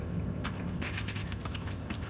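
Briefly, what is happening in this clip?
Close-miked chewing and crunching of a crispy onion ring.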